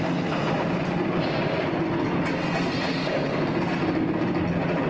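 Live rock band playing loud, with drum kit and electric guitar blended into a dense, steady wall of sound.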